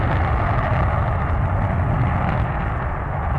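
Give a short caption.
F-16 fighter jet on its takeoff run in afterburner.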